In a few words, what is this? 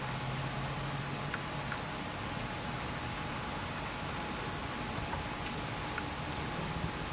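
cricket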